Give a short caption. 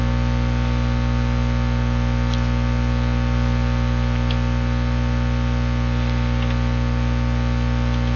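Steady electrical hum with a stack of overtones, with a few faint computer keyboard keystrokes scattered through it.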